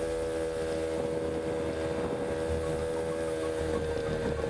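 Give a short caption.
63cc two-stroke goped (gas stand-up scooter) engine running under way at steady revs.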